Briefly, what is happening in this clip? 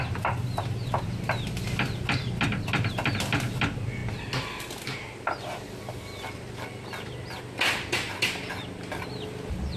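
Kitchen knife chopping shallots and green onions on a wooden cutting board.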